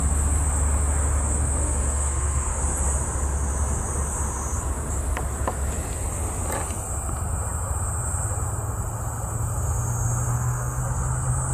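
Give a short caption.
Insects in the grass and rice paddies chirring in a steady high-pitched drone.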